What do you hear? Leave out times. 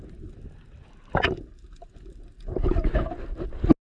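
Muffled underwater sound heard through an action camera's waterproof housing: water moving and bubbling, with sharp knocks and clicks now and then.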